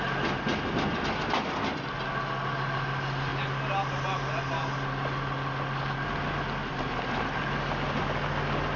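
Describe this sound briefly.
Large Hyster forklift's engine running while it moves a bus on its forks, the engine note stepping up and down in pitch as it works. A scatter of clicks.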